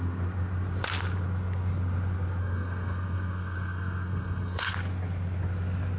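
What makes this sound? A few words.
baseball bat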